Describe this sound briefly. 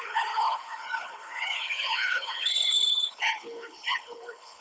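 Several voices calling out and chattering, indistinct and overlapping, with no single clear talker.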